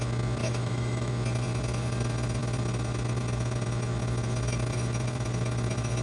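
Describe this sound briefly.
Surface grinder running, its abrasive wheel grinding the steel front ring of a Mauser receiver as the action is turned by hand against it: a steady motor hum under continuous grinding noise.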